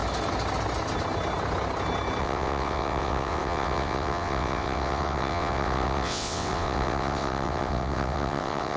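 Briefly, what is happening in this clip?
Volvo FL10 tipper truck's straight-six diesel engine running with a steady low rumble that swells a few times.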